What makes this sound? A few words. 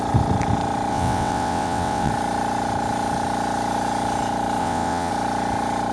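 spray gun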